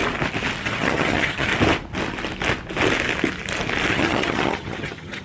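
Plastic poly mailer bag crinkling and rustling as it is handled and pulled open, with a brief pause about two seconds in.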